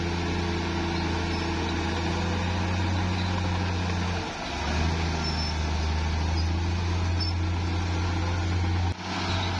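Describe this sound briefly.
Heavy bulldozer diesel engine running steadily with a deep drone.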